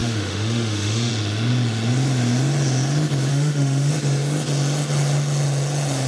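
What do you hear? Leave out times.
John Deere 4455 tractor's six-cylinder diesel running hard under load on the pulling sled, getting louder as it goes.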